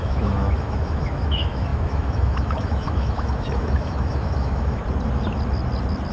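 Riverside outdoor ambience: a steady low wind rumble on the microphone, with a faint high chirp repeating about four times a second.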